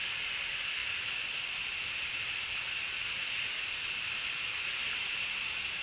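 Steady high-pitched hiss with no distinct events; the eagle's shifting on the nest makes no sound that stands out.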